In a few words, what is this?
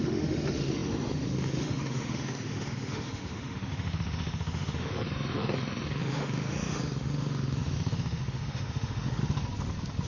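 motorcycle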